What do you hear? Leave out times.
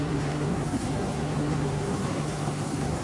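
Electric arc welding.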